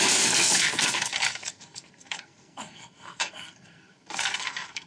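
Loud crash of wooden boards breaking as a body smashes into them, followed by scattered knocks of falling debris and another shorter clatter of wood near the end.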